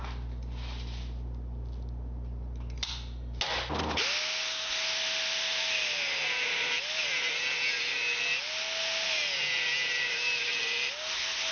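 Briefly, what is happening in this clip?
Electric power tool working on steel. Its motor whine sags in pitch and recovers several times as it is pressed into the work, under a harsh hiss.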